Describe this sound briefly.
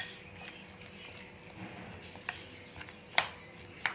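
A spoon stirring thick, wet gram-flour batter in a glass bowl, with a soft squelching hiss and a few sharp clinks as the spoon knocks against the glass now and then.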